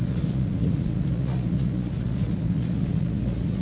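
A steady low-pitched hum of background noise, unchanging throughout.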